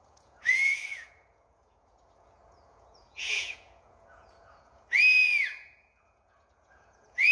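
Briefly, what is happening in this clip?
Six loud, steady-pitched whistle blasts, the later ones longer.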